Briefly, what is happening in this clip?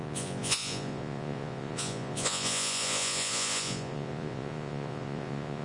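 MIG welder arc crackling and sizzling while laying finish weld beads on steel.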